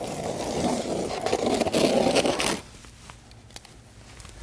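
A scissor blade drawn along the packing tape on top of a large cardboard box, slicing it open with a scraping rasp that grows louder and stops abruptly about three seconds in. A few faint clicks follow.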